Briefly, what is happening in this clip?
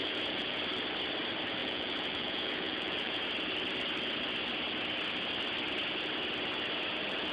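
Cabin noise of a small propeller airplane in flight: the engine and propeller running steadily, a constant loud hum with a few faint steady tones and no change in pitch.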